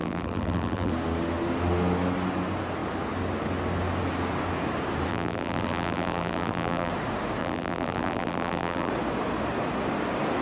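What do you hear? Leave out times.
Alstom Citadis 302 trams on a city street.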